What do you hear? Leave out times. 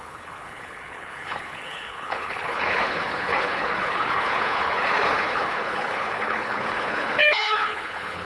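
Fire-brigade ambulance pulling out of the station.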